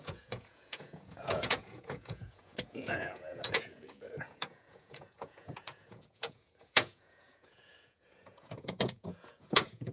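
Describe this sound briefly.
Knocking, scraping and clicking of a truck's large air-cleaner housing being handled and worked back into place on an old Mack truck.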